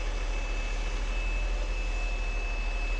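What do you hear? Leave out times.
Heavy diesel harvest machinery running at work, its engine tones shifting and gliding.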